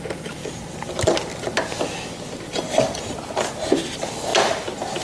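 Light, irregular clicks and taps, about seven of them, from wiring-harness cables, ring terminals and a terminal bolt being handled by hand at a motorcycle battery.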